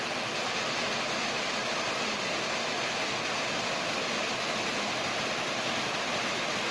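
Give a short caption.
Shallow stream rushing steadily over rocks and small cascades.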